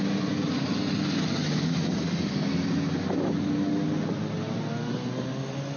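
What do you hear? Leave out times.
A stream of motorcycles riding past, several engines overlapping, each revving up through the gears so the engine notes keep rising and falling.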